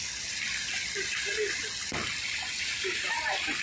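Fountain jets splashing: a steady hiss of falling water, with a single sharp click about two seconds in.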